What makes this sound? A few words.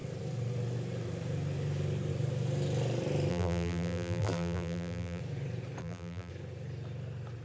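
motor vehicle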